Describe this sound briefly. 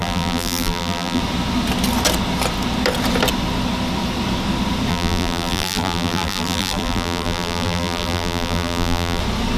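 Steady low hum of kitchen machinery.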